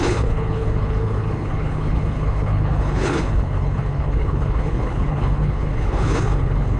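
Yamaha XJ6N's 600 cc inline-four engine running steadily at low road speed, with three short rushes of noise about three seconds apart.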